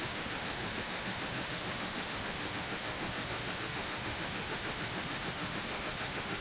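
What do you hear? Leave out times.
Jacquard weaving loom running at speed: a loud, fast, unbroken clatter of the shuttle-less loom beating in weft after weft as it weaves a patterned crest into the cloth.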